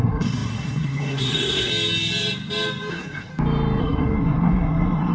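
Aprilia RS 457's parallel-twin engine pulling away at low speed, its pitch rising as the bike accelerates in the second half. In the middle a vehicle horn sounds for about two seconds over a rush of noise.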